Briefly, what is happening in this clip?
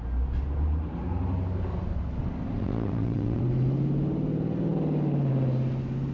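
A motor vehicle driving past on a wet street.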